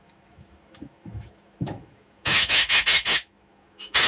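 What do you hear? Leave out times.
Short loud blasts of compressed air from a blow gun, clearing drilling swarf off a freshly drilled metal part: three hissing bursts.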